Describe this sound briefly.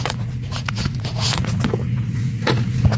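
Irregular clicks and taps of small plastic dollhouse pieces and a toy figure being handled and set down, over a steady low hum.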